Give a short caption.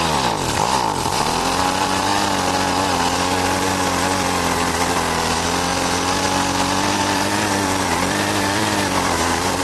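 Gas-powered ice auger's two-stroke engine running at speed as the auger bores through lake ice. The engine note sags and recovers a few times under load.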